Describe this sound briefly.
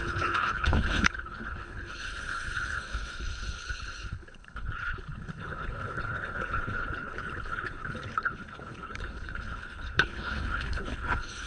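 Scuba diving breathing heard underwater.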